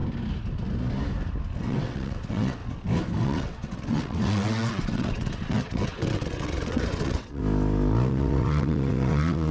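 Enduro motorcycle engine revving, the pitch rising and falling unevenly. About seven and a half seconds in it gets louder and the revs swing up and down in quick repeated blips.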